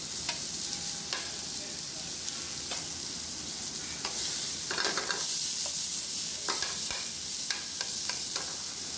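Potato chunks, onion and garlic sizzling steadily in hot oil in a non-stick frying pan, while a metal spoon stirs them with repeated scrapes and clicks against the pan. The loudest scrape comes about four and a half seconds in.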